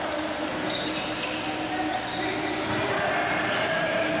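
Basketball being bounced on the hardwood court, with short high squeaks of sneakers and voices echoing around the gym.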